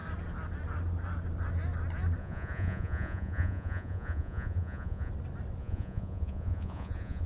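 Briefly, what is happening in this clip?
Ducks quacking in a quick series of short calls, over a steady low rumble.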